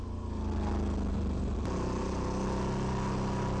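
Loud Can-Am Renegade 800R ATV with its Rotax V-twin engine running under way, its pitch easing off in the first second, then climbing steadily toward the end as the throttle is opened.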